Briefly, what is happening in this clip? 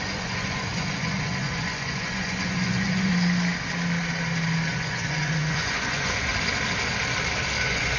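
Model railway trains running.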